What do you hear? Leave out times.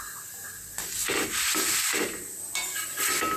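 A parotta being scraped and slid across a hot dosa tawa.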